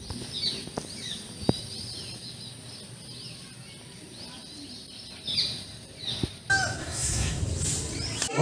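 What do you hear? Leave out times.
Small birds chirping in short, repeated high calls over quiet outdoor ambience.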